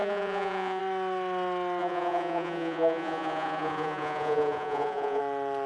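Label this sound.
siren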